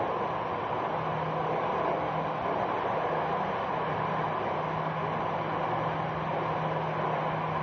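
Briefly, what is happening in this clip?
Jakarta MRT train running between stations in the underground section, heard from inside the passenger car: a steady running noise with a faint low hum that comes and goes.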